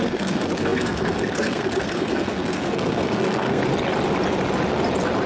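A Grumman Goose's Pratt & Whitney R-985 radial engines idling steadily during an engine warm-up run.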